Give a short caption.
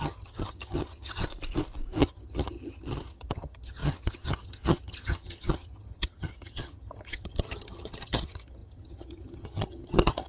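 Pink carbonated ice cubes being bitten and chewed: a rapid, continuous run of sharp crunches and cracks, with some louder bites among them.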